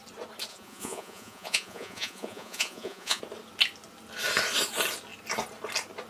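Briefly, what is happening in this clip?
Close-miked chewing of spicy grilled squid tentacles.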